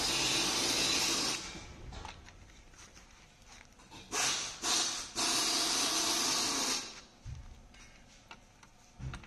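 Cordless drill-driver running bolts into a motorcycle's fork guard plate in bursts. It runs for about two seconds at the start, gives two short blips around the middle, then runs again for a second and a half. Light clicks and knocks sound between the runs.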